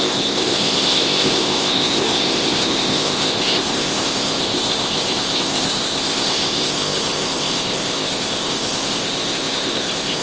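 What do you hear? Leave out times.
Steady, loud hissing whir from the chain-reaction machine's moving parts.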